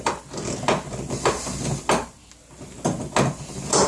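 Screw being turned by hand with a screwdriver, giving a sharp click or creak with each twist, several about half a second apart with a short pause midway and the loudest near the end. The screw is going in tight because its pilot hole is not deep enough.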